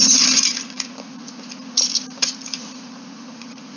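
Loose plastic Lego pieces clattering and clinking as hands rummage through a pile of them, a burst in the first second, then a few single clicks.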